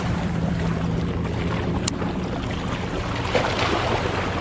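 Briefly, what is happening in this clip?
Small waves washing against shoreline rocks, with wind on the microphone and a low steady hum underneath.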